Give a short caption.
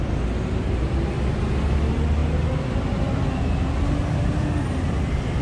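Road traffic in slow, stop-and-go conditions: car and motorbike engines running.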